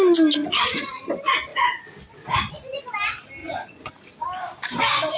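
Mostly human voices: a long, held vocal sound at the start that falls in pitch as it ends, then scattered short bits of speech, with more talking near the end.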